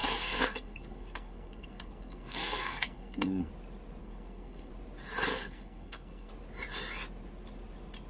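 Marrow being sucked out of a cut beef bone: four loud slurps, spaced a couple of seconds apart, with a brief hum from the eater's voice about three and a half seconds in.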